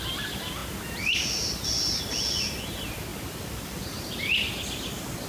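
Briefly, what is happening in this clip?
Songbirds singing faintly, with several kinds of repeated short phrases.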